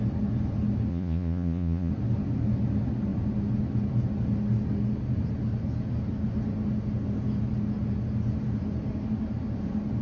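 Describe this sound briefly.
Cabin rumble of an Airbus A350-900 standing still on the taxiway with its Rolls-Royce Trent XWB engines at idle: a steady low drone with a hum.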